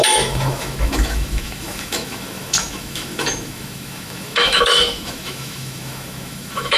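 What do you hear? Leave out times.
ECG suction-cup chest electrodes and their metal fittings being handled and knocked against a tray.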